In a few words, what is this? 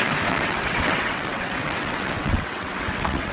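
sea waves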